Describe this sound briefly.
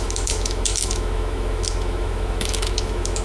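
Small dice clicking against each other as they are gathered up and shaken in a hand: irregular runs of sharp little clicks.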